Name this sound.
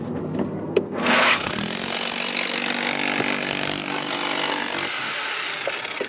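jackhammer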